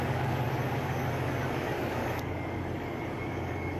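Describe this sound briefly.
Loud, steady drone of a ship's engine-room machinery, the running diesel engines.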